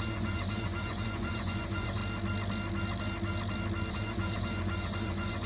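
Stone laser engraving machine raster-engraving a photo: its head's stepper motors whine in a quick, even back-and-forth pattern several times a second over a steady low hum.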